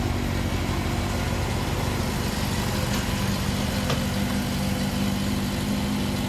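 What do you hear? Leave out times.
Several motorcycle engines idling together: a steady, deep running sound whose pitch shifts slightly now and then as the bikes start to roll off.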